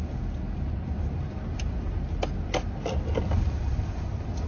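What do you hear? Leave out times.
A vehicle travelling along a road: a steady low rumble of road and engine noise, with a few faint clicks.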